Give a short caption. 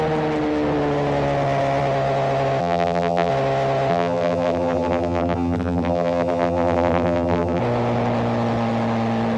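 Benelli TNT 125's single-cylinder 125 cc engine and exhaust heard from onboard while riding.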